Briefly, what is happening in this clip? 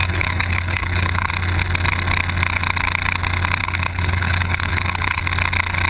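Light aircraft's propeller engine and wind noise heard inside the cockpit during aerobatics.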